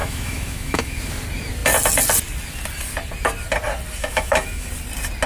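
Wooden spatula scraping and tapping faintly in a small non-stick camping pan as a pav bun is toasted and turned, with scattered light clicks and a half-second scrape about two seconds in.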